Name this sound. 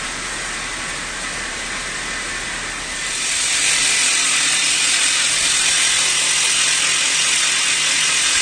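electric drill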